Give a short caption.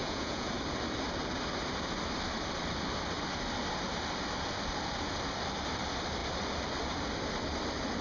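Freight train hauled by an NMBS class 28 electric locomotive approaching and passing.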